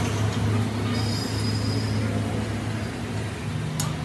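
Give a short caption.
A vehicle engine hums steadily in the background, with a few sharp metal clinks as the aftermarket silencer and tools are handled.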